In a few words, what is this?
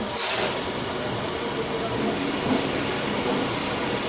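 train air brakes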